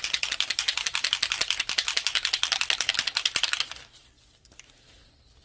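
A small bottle of pearl alcohol ink being shaken hard, the mixing ball inside clattering in a fast, even rattle that stops about three and a half seconds in. The shaking mixes the pearl pigment, which settles at the bottom of the bottle.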